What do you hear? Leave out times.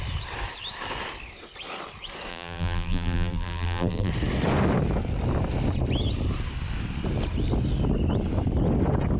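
Wind buffeting the microphone, the loudest sound throughout, over the thin whine of a brushless electric RC car motor rising and falling again and again as the car speeds up and slows on asphalt.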